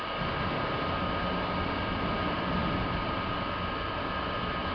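Steady machine hum with a high, even whine from the lab's running equipment, joined about half a second in by water rushing and churning down an open-channel flume as a sliding gate is lifted, releasing a surge wave and a moving hydraulic jump.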